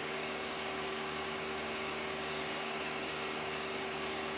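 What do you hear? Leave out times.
Countertop blender motor running steadily, blending a homemade white balsamic, olive oil and honey dressing, with a steady hum under a high whine.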